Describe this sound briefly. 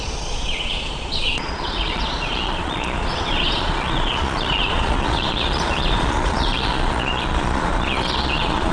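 Dawn bird chorus: several songbirds singing short chirping phrases over and over.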